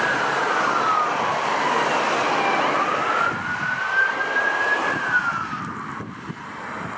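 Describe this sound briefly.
Ambulance siren wailing in slow rising and falling sweeps.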